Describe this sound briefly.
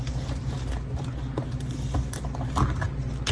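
Scattered light clicks and taps of small plastic figures and paint jars being handled on a workbench, over a steady low hum.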